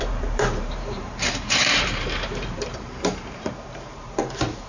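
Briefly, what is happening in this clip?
Plastic K'nex rods and connectors clicking and snapping as they are fitted together by hand and set down on a wooden table.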